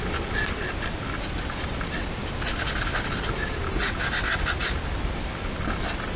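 Sharpie marker tip scratching across paper in short, quick strokes, in two runs of rapid hatching near the middle.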